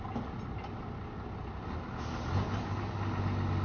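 Forklift engine running as the forklift drives across the yard, getting louder about halfway through as it picks up revs, with a hiss coming in at the same moment.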